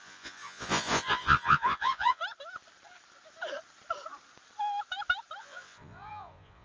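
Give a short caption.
A person laughing hard in quick repeated bursts over a steady rush of flowing creek water.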